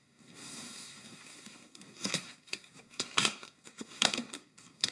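Packing tape on a cardboard shipping box being cut and pulled open with a knife: a steady scraping rasp near the start, then four or five sharp crackling rips of tape and cardboard.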